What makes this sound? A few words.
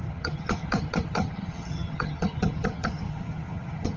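motorcycle fork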